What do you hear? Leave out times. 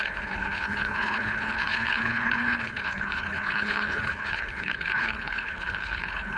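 Citroën AX GTi Group N rally car's four-cylinder engine, heard from inside the caged cabin while driven hard on a rally stage.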